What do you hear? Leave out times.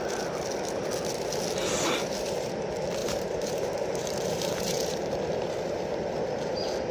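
Iwatani Junior Compact cassette-gas burner running at a steady rush under a small lidded stainless pot of cooking ramen.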